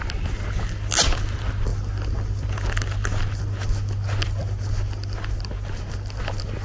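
Footsteps through long grass, with scattered small crunches and clicks and one sharp crack about half a second in.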